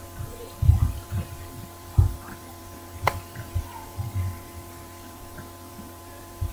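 Steady electrical hum picked up by a webcam's recording, with several dull low thumps scattered through and a single sharp click about three seconds in.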